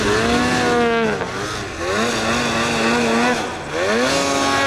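Mountain snowmobile engine revving hard in throttle bursts as the sled sidehills across a snowy slope. The pitch holds high, drops off about one and a half seconds in, climbs again at about two seconds, drops near three and a half seconds, then climbs and holds near the end.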